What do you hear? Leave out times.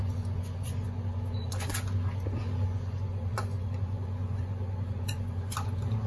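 Steady low hum of kitchen equipment, with a few light clicks and taps of a metal spoon against a ceramic bowl and plate as raspberries are placed one by one.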